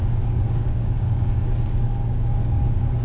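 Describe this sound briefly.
Western Star heavy truck's diesel engine running in the cab as the truck drives along. Its low drone shifts in pitch a couple of times.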